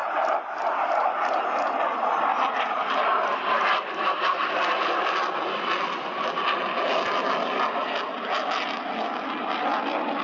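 MiG-29 Fulcrum's twin Klimov RD-33 turbofans running at high power through aerobatic manoeuvres: a loud, steady jet roar, with a tone that slowly falls in pitch partway through.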